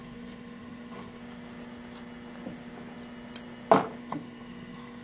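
Steady low electrical hum, with a quick click and then a louder knock about four seconds in, and a faint tap just after, from small tools and materials being handled at a fly-tying vise.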